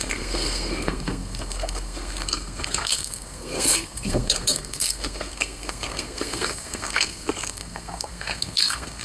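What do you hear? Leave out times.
Close-miked chewing of a mouthful of rice, shrimp and scallops, with irregular sharp wet mouth clicks and smacks.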